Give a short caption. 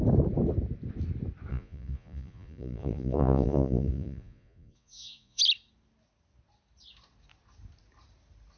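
House sparrows chirping a few short, high chirps.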